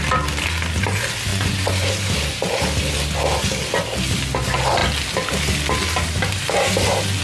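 A wooden spatula stirring and turning wide pieces of fresh pasta in a nonstick pan, with repeated scrapes and knocks against the pan over a light sizzle as the pasta heats in a little of its cooking water.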